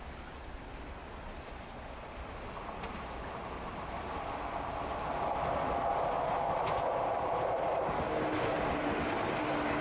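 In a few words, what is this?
train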